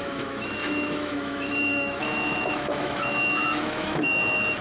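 Telehandler's diesel engine running while its warning alarm beeps, six high steady beeps about once a second. A sharp knock about four seconds in.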